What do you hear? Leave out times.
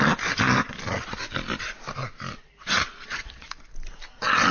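A dog's rough, growly grumbling.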